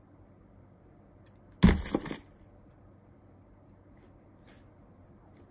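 A Seagate hard drive dropped onto an iPhone's cracked glass screen: one sharp, loud crack about one and a half seconds in, then a brief clatter that dies away within about half a second. Faint handling clicks follow near the end as the drive is lifted.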